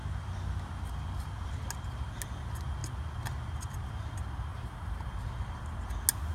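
Scattered light clicks and taps from handling a plastic oil filter housing cap, the sharpest about six seconds in, over a steady low outdoor rumble.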